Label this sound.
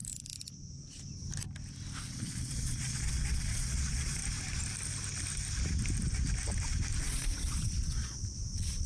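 insects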